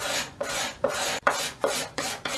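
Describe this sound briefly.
Power tools working wood in a string of short takes. A few light clacks of thin wooden sticks being handled come first.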